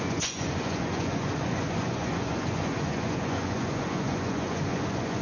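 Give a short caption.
Diesel locomotive running steadily while the coupling and brake hoses to the carriage are worked on.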